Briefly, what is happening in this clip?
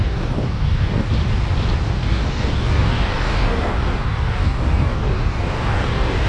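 Sea surf breaking and washing up a sandy shore, with strong wind rumbling on the microphone.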